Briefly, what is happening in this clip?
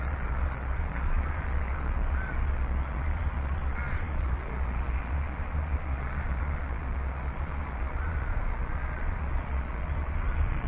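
Outdoor ambience: birds calling at intervals over a steady low rumble.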